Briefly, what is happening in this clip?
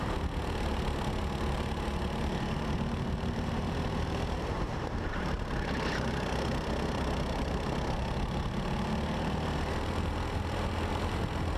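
Four-stroke racing kart engine heard from on board at race pace, its pitch rising and falling again and again as the revs climb on the straights and drop for the corners.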